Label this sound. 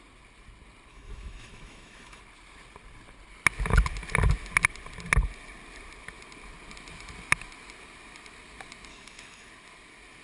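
river rapids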